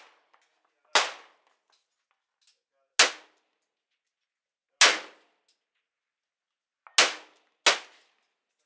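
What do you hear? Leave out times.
Seven rifle shots from a 7.62/.308 semi-automatic AR-10-type rifle (Live Free Armory PR20) fitted with a muzzle brake, fired at a long-range steel target. Each is a sharp crack with a short fading tail. They come at uneven intervals.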